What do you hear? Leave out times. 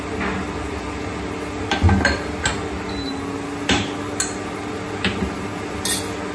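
Light clinks and taps of a small metal spoon and glass jars being handled: about a dozen separate sharp knocks spread out.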